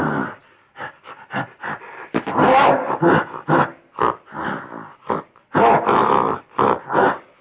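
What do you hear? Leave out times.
Gorilla grunting and grumbling.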